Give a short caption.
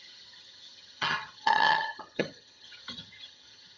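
Chopped tomatoes and green chillies sizzling faintly in hot oil and masala in a pan, stirred with a spatula.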